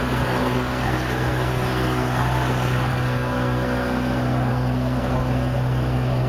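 Small passenger motorboat's engine running at a steady speed: a constant, unchanging drone with a low hum.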